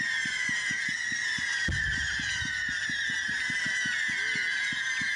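A single firework shell bursting with a low boom about two seconds in, over a loud steady high-pitched drone with a rapid low pulsing beneath it.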